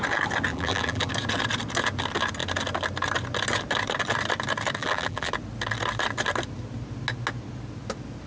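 A metal screwdriver stirring salt into a liquid electrolyte in a plastic container: rapid clicking and scraping of the shaft against the container walls. It stops about six seconds in, followed by a few single clicks.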